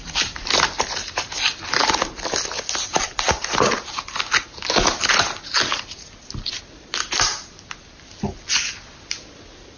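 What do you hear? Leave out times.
Hands squeezing, stretching and folding green clay-mixed slime, making irregular sticky crackles and clicks, with two short pauses in the handling.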